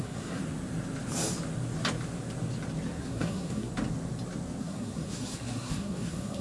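Glass-cabin inclined lift (funicular) running along its track, a steady low rumble with a few faint clicks.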